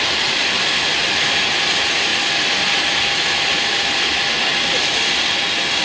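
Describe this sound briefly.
Airbus A320-family jet engines running at low thrust as the airliners taxi: a steady rushing hiss with a high whine.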